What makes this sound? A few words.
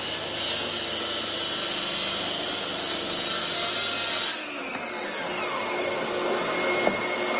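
track saw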